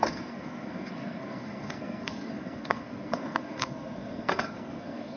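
Scattered light clicks and knocks, about nine in all, from a percussion muzzleloader and gear being handled and set down on a wooden deck, over a faint steady background hum.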